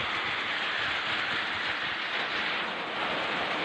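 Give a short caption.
Typhoon wind and heavy rain.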